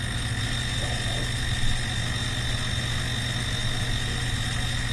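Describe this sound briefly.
Benchtop CNC milling machine taking a roughing pass in aluminium with an end mill: a steady high whine from the spindle and motors over a low hum.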